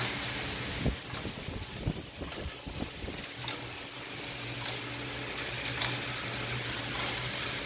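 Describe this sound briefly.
Computerized flat knitting machines running.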